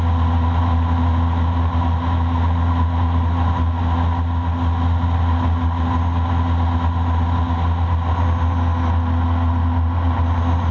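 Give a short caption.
A boat's motor running at a steady, unchanging speed: a loud, low drone.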